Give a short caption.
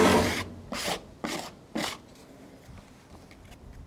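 Self-adhesive joist flashing tape being smoothed and rubbed down by hand onto wooden deck framing, so that it keeps water off the framing members.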